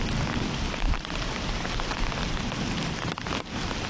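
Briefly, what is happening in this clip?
Steady rain pattering on dry fallen leaves and bare branches, a dense run of close drop hits.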